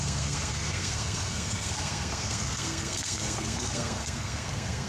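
Outdoor ambience: a steady low rumble and hiss, with a faint, low, wavering call from an animal a little past the middle and a brief sharp rustle about three seconds in.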